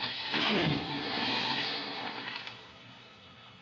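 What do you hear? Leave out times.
A tree falling: a rapid crackling of splitting wood and snapping branches.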